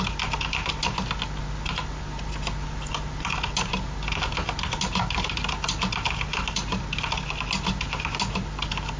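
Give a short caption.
Typing at about 60 words per minute on a Cooler Master Storm QuickFire Rapid mechanical keyboard with linear Cherry MX Black switches and MT3 /dev/tty keycaps: a quick, uneven run of key presses broken by a few brief pauses.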